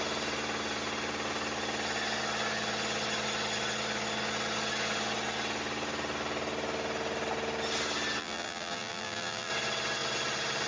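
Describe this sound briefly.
Vertical band sawmill running steadily as its blade rips lengthwise through a log, a steady machine hum under a dense cutting hiss.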